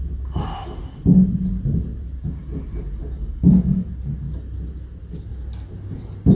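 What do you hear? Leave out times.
Wooden hammer shafts of a Steinway grand piano action being flexed up and down by hand to work their tight flange hinges loose.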